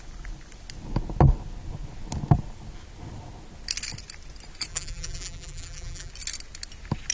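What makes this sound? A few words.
carabiners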